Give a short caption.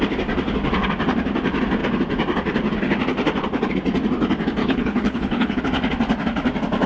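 Black 5 steam locomotive No. 45231 approaching with a train.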